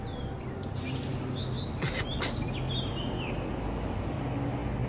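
Outdoor background noise with a steady low hum and birds chirping faintly. A single sharp thump comes about two seconds in.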